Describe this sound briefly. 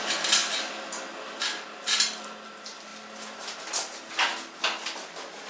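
Pieces of sheet steel clinking, knocking and scraping against each other and a steel workbench as they are handled, in irregular clusters of sharp clicks.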